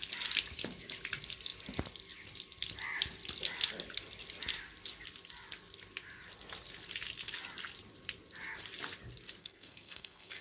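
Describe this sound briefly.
Water splashing and running over livestock being washed down.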